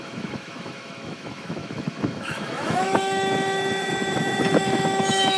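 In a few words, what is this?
electric motor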